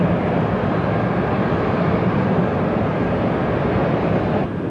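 Steady noisy roar of a jet airliner's engines as it rolls along the runway, heard on a camcorder microphone. Near the end the sound drops suddenly to a quieter, duller rumble.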